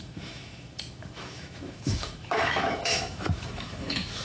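Wooden toy train track pieces knocking and clattering together as they are handled and set down: a few light knocks, with a short clatter about two and a half seconds in.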